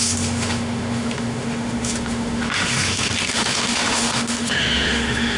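Thin clear plastic bag crinkling and tearing as a model kit sprue is slit free and pulled out of it. It comes in short bursts of rustling, a brief one at the start and a longer stretch in the middle.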